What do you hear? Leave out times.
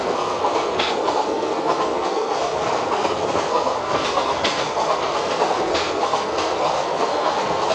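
A passenger train carriage running along the track, heard from inside with the windows open: a steady rush and rumble, with wheel clicks over the rail joints now and then.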